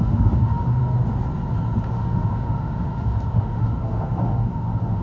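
Steady rumble of a Shinkansen train running at speed, heard inside the carriage, with a faint steady whine above it.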